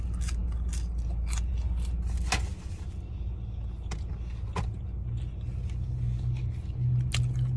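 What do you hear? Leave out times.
Close-up chewing and mouth sounds of a person eating fries.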